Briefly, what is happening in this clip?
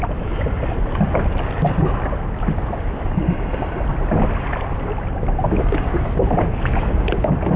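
Wind buffeting the microphone and water slapping against a small inflatable boat's hull, with irregular knocks and clicks throughout.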